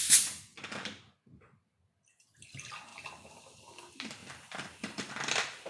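Handling noise from objects being moved on a table: a loud, sharp noisy burst at the start and another about a second in, then after a short pause a few seconds of irregular noisy handling, loudest near the end.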